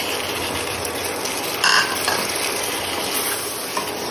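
Masala and green peas sizzling in a hot kadai while a wooden spatula stirs. A short, loud burst of sizzle comes about two seconds in as the potato pieces are tipped into the pan.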